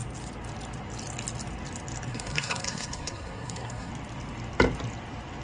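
Ponzu dripping and trickling from a bottle into a small bowl of live ice gobies, with faint small ticks, then a single sharp knock about four and a half seconds in.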